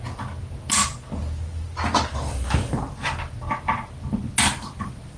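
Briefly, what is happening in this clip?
Handling noise from a plastic ASUS router and its network cables being plugged in and moved about: scattered small clicks and rustles, with three sharper clicks.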